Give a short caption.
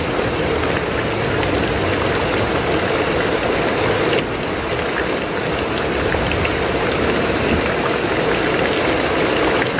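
Heavy rain falling on a corrugated metal roof: a steady, dense patter.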